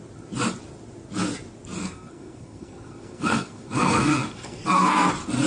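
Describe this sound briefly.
Husky puppy growling and yipping in short bursts, about ten in all.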